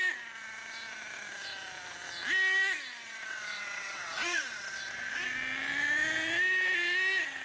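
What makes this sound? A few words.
nitro RC engine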